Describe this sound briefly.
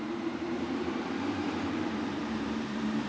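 Honda 919's inline-four engine, running through stock mufflers with the baffles removed, revving up and down as the bike is ridden around a concrete parking garage.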